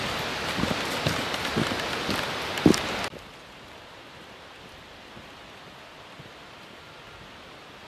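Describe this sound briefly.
Steady rushing noise of water, such as rain or a stream, that changes level abruptly several times.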